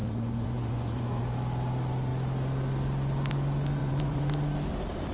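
1972 Triumph TR6's straight-six engine pulling the car along through its stock exhaust. Its note rises steadily, then falls away about four and a half seconds in and settles back to a lower steady pitch.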